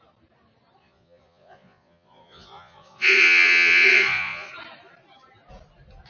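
Gym scoreboard buzzer sounding once for about a second, with a strong echo trailing off in the gym; it signals the end of a timeout as the players return to the court.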